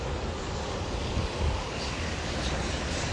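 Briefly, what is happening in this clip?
Ocean surf breaking against rocky coast, heard as a steady rushing noise, with wind buffeting the microphone.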